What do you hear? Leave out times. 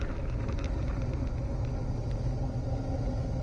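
Wind rushing over the microphone of a bike-mounted GoPro while riding, a loud, steady rumbling rush that is heaviest in the low end.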